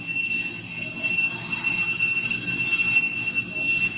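Cicadas droning steadily at a high pitch, with a faint, even pulsing above the drone.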